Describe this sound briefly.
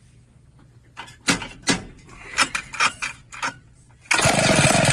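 Twin West Bend 580 five-port two-stroke kart engines on a cold start: some scattered clicks and a short loud burst.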